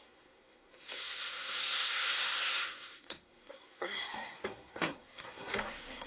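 Air hissing at an electric unicycle's tyre valve while an air hose is fitted to it. The hiss lasts about two seconds and stops with a click, followed by a few light clicks and knocks of handling.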